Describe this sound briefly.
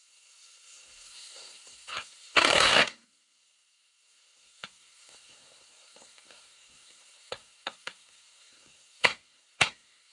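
3D-printed compressed-air engine with a BB-ball valve.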